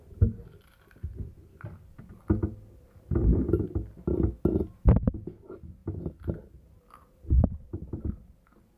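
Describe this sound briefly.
Close, irregular dull thumps and rustles of someone eating fried rice by hand at a table.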